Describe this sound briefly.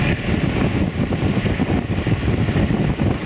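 Open-top classic Chevrolet driving along, with steady engine, road and wind noise.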